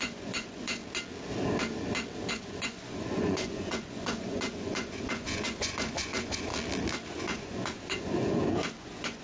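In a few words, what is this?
hammer on anvil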